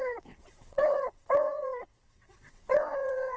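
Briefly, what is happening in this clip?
Hunting beagles baying on a scent trail.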